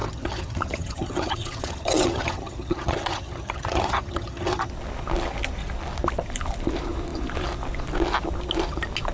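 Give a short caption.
Crisp pani puri shells crunching as they are bitten and chewed, one after another in quick succession, with many small irregular cracks and mouth sounds.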